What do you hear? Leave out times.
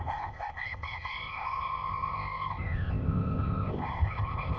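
Riders yelling and cheering on the Slinky Dog Dash roller coaster as it launches and runs, over the steady rumble of the coaster train and wind on the microphone.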